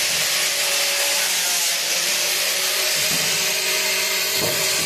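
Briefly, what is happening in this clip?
Handheld angle grinder with a sanding disc running against a wooden window frame, its motor pitch wavering as it is pressed into the wood and eased off.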